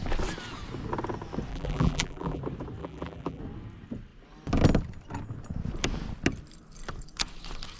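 Clicks, knocks and rattles of a baitcasting rod and reel being cast and wound on a fishing kayak, with a louder thump about four and a half seconds in.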